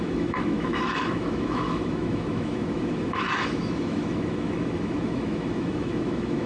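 Chef's knife cutting cherry tomatoes on a plastic cutting board: a sharp tap of the blade on the board under half a second in, and short slicing and scraping noises about a second and about three seconds in.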